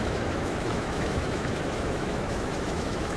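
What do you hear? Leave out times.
A steady downpour of rain, an even hiss of falling drops.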